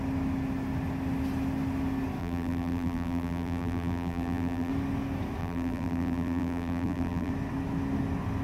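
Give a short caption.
Utility truck engine running steadily, a constant hum over a low rumble.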